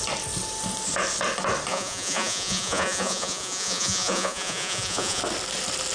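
Chopped onion and garlic sizzling in hot oil in a pot, stirred with a utensil that scrapes and knocks against the pan again and again.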